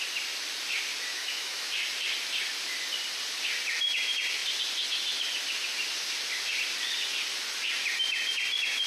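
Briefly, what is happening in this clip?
Many birds chirping continuously in coconut palms, in rapid high notes, over a soft steady hiss of wind through the palm fronds.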